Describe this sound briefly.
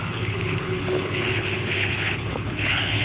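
Steady low hum and room noise.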